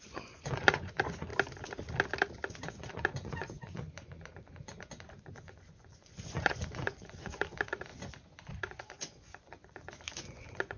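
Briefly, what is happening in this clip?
Clicks, taps and rattles of a steel crankcase splitter tool being fitted to a Husqvarna 395 XP chainsaw crankcase and its bolts worked by hand, coming in bursts with short pauses.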